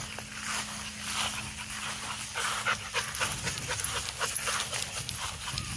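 A dog panting in repeated short breaths.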